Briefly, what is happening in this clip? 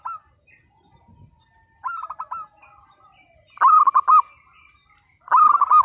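Zebra dove (perkutut) singing.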